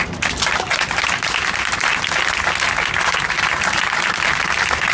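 Audience applauding, breaking out all at once as the percussion ensemble's final chord stops and holding steady throughout.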